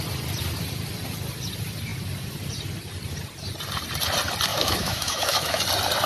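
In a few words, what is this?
water splashing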